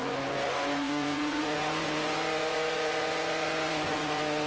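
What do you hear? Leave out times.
Toyota Yaris four-cylinder engine revved through an open exhaust, its catalytic converter and silencers removed.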